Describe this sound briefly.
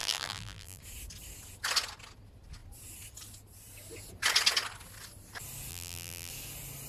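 Aerosol spray paint can hissing in many short bursts close together, as paint is sprayed onto a metal cabinet.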